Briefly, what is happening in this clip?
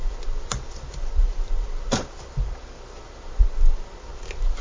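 Scattered small clicks and taps of hands handling card pieces and a plastic glue bottle on a wooden desk, over a low rumble.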